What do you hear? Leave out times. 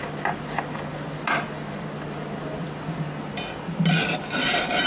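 Metal parts of an airsoft gun clicking, knocking and scraping as they are handled and fitted together by hand during reassembly, with a spring on its guide rod and receiver parts being worked.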